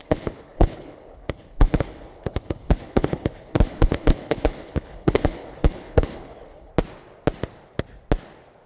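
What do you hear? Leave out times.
A 240-shot, 20 mm compound firework cake firing rapid, irregular volleys of shots and bursting reports.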